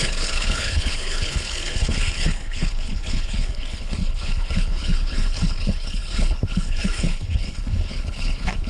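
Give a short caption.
Steady whir of small motors, with a heavy rumble of wind buffeting the microphone.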